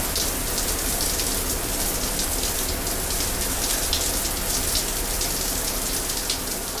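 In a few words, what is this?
rain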